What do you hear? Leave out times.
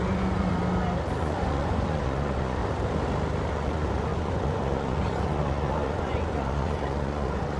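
A steady low engine drone from engines running on the airport apron, with faint distant voices.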